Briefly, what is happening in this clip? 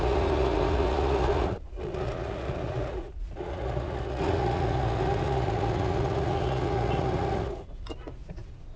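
Usha Janome Fashion Maker electric sewing machine running steadily, sewing a close zigzag stitch around an appliqué patch.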